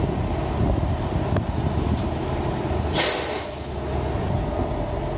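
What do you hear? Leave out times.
Heavy diesel truck engine running close by.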